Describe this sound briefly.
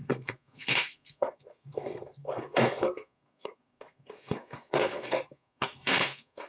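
Plastic shrink-wrap on sealed trading-card boxes being crinkled and torn by hand, in irregular bursts with pauses, with occasional knocks of boxes being handled.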